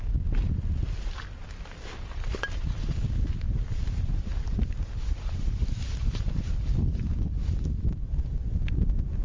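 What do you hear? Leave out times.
Wind buffeting a handheld camera's microphone.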